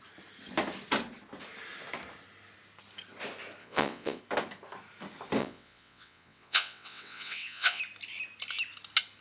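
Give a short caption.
Irregular clicks, taps and metallic clinks of hand tools and small parts as a Toyota 1UZ-FE VVTi drive-by-wire throttle body is taken apart to pull its motor out.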